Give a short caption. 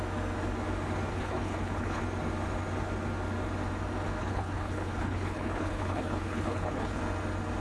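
New Holland C185 compact track loader's diesel engine running steadily under load, heard from inside the cab, as it powers a hydraulic snowblower that is throwing snow.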